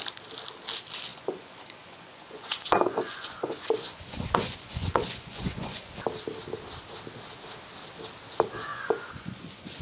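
Roasted dry red chillies crushed under a hand-held stone roller on a flat grinding stone: irregular crackling and crunching of the brittle chillies, with stone scraping on stone.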